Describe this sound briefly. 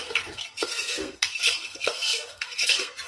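Small steel spoon stirring thick masala paste in a black pressure cooker, scraping and clinking against the pot's sides and base in a quick, uneven run of strokes.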